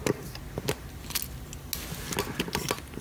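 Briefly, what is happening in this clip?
Phone camera being handled close up, with fingers rubbing and tapping near the microphone. Irregular clicks, knocks and crackling.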